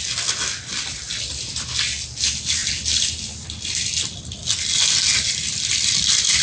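Close-up rustling and scratchy rubbing as hands handle a picture book's paper pages near the microphone. It grows louder and quicker from about four and a half seconds in.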